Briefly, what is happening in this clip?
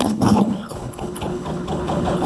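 Handling noise as the phone is moved and covered.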